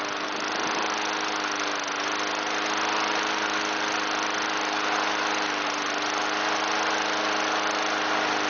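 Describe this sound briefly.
Craftsman 4.5 Eager 1 push mower's single-cylinder four-stroke engine, just caught after a pull start, running at a steady speed.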